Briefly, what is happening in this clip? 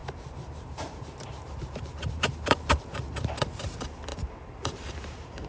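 Sharp taps and clicks on a tablet's glass screen while drawing.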